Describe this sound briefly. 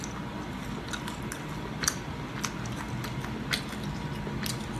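Chewing, with sharp, scattered crackles as the crispy skin of a deep-fried pork hock (lechon kawali) is torn apart by hand and eaten.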